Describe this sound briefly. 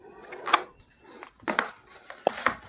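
Pages of a thick printed book being flipped through by hand: a quick series of about five crisp paper flicks with light rustling between them.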